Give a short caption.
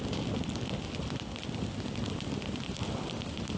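Small twig campfire crackling, with sharp pops scattered throughout.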